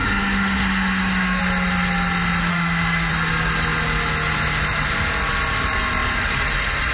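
Suzuki GSX-R sport bike's inline-four engine running at highway cruise under heavy wind rush on the camera's microphone. The engine note drifts slowly lower over the first five seconds, then sinks into the steady wind noise.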